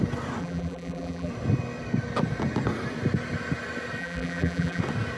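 Hands and needle handling taut embroidery fabric close to the microphone: irregular soft thumps and a few light taps as the cloth is touched and thread is drawn through, over a steady faint hum.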